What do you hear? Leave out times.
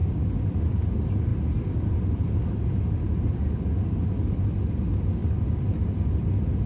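Steady low rumble of airflow and engines heard inside the cabin of an Airbus A320 on final approach.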